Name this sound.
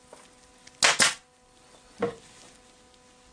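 staple gun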